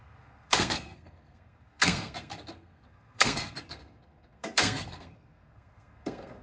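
Maul striking the end of a length of metal conduit run through a GM 10-bolt rear axle housing, driving against a seized axle bearing race: six ringing metal blows a little over a second apart, the last two lighter and closer together.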